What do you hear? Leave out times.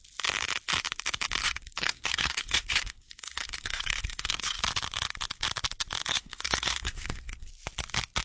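Wide green hook-and-loop (Velcro) tape being pulled apart, a loud, crunchy crackling tear.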